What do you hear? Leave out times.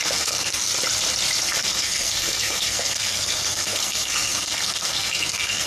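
Chicken pieces deep-frying in hot oil in a steel pan, a steady sizzle full of crackles and pops.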